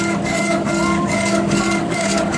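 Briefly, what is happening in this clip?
Laser engraving machine raster-engraving a stone slab: the head's drive motors whine steadily at several pitches while the head shuttles back and forth.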